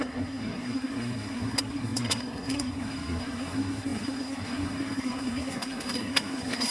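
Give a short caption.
Canned sardines in tomato sauce simmering in a steel wok: scattered small pops and crackles over a steady low hum, with now and then the scrape of a metal spatula against the wok.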